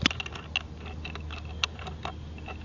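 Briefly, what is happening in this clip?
Irregular small metal clicks and clinks of pliers working a nut and bolt loose from a wooden tool handle.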